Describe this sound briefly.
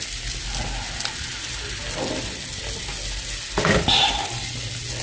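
Pot of water boiling on an electric stove under a glass measuring cup of melting candle wax, giving a steady sizzling hiss.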